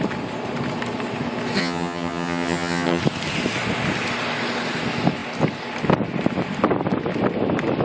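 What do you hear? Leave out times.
Heavy rain falling as a steady hiss.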